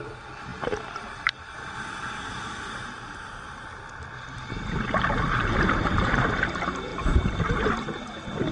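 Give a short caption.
Scuba regulator exhaust bubbling past the underwater camera in two exhaled breaths.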